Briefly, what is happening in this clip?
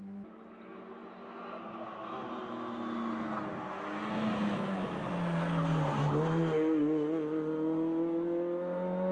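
Citroën Saxo N2 rally car's four-cylinder engine revving hard through corners on a tarmac stage, its pitch rising through the gears and dropping sharply on lift-off and downshifts. The pass repeats several times as the shots change.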